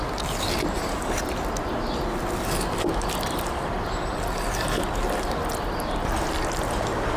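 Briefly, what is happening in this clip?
Chef's knife cutting through raw liver and knocking down onto a plastic cutting board.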